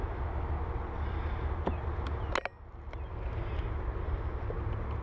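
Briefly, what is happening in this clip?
Wooden beehive boxes and frames being handled: scattered clicks and scrapes.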